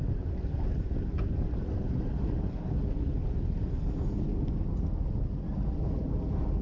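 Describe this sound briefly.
Strong sea wind buffeting the microphone in a steady low rumble, with choppy sea washing against the boat's hull.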